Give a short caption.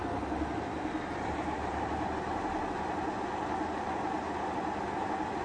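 Saeil TMV-2 vertical milling machine's knee travelling in slow vertical power feed: the feed motor and gearbox give a steady, even mechanical hum.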